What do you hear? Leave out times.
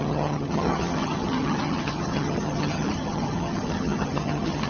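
Train running along the track: a steady rumble with clattering of the wheels over the rails.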